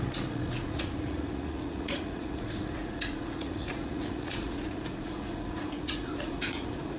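A person eating salad with chopsticks: about eight faint, sharp clicks at irregular intervals over a low steady hum.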